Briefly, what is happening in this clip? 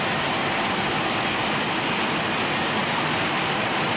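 Drying blowers of a WashTec SoftWash gantry car wash running, a loud steady rush of air with a faint fan hum in it, during the final drying stage of the wash.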